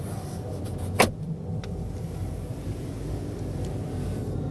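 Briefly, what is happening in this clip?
Plastic glovebox lid of a 2015 Dacia Duster being handled and snapped shut: two sharp clicks.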